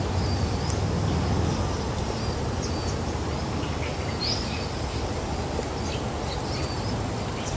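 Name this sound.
raven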